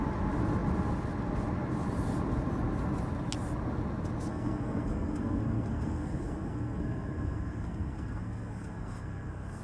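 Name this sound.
car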